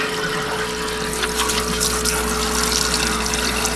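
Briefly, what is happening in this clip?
A steady hissing spray with a machine hum underneath, from the cleaning of a freshly polished crankshaft and its oil holes.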